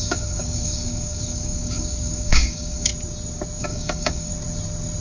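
Locking pliers clamped on the bent tip of a stainless steel outboard propeller blade, bending it straight: one sharp metallic snap about two and a half seconds in, then a few light clicks. A steady high insect trill runs underneath.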